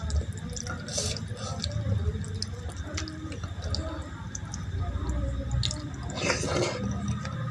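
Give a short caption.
Wet squishing and squelching of dal and rice being mixed by hand on a steel plate, with scattered light clicks of fingers against the metal.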